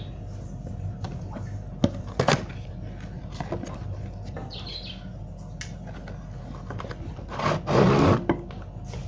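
Handling of a cardboard box and a plastic toy concrete mixer truck while unboxing: scattered clicks and taps, two sharp ones close together about two and a half seconds in, then a louder scraping rustle lasting about a second near the end as the toy is pulled out of the box.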